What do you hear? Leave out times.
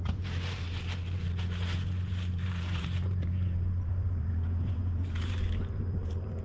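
Dry leaves and a plastic bag rustling and crackling as they are handled, in several bursts, over a steady low hum.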